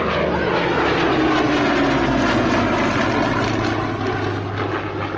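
Hawker Hurricane Mk.I's Rolls-Royce Merlin V12 engine and propeller running loudly as the fighter flies past overhead, the note sliding down in pitch about one and a half seconds in as it goes by.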